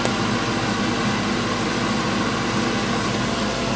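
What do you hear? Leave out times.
Vintage Broan ceiling exhaust fan running: a steady motor hum with a rush of air.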